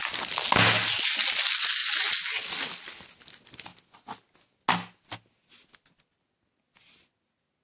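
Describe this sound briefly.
Clear plastic shrink-wrap crinkling and tearing as it is peeled off a Blu-ray case by hand, with a few sharp snaps among the rustle.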